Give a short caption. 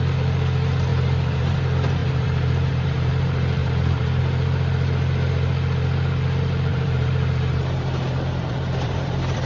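A John Deere tractor's diesel engine running steadily under load while it pulls a PTO-driven rotavator through the field.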